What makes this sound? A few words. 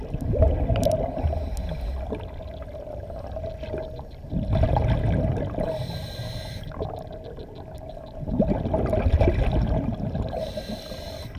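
diver breathing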